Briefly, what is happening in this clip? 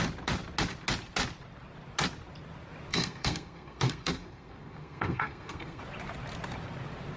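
Split bamboo strips clacking and knocking against bamboo stakes as they are woven into a fence wall: scattered sharp clacks.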